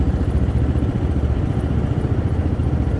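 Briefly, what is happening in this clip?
Wheel Horse garden tractor engine running steadily up close.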